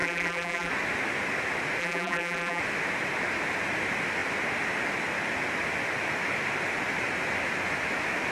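Water pouring over a dam spillway: a steady, unbroken rushing hiss.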